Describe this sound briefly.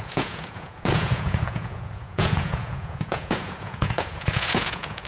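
Aerial firework shells bursting.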